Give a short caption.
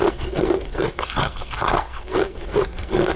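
Frozen honey ice slabs being bitten and chewed up close, a steady run of crisp, brittle crunches one after another.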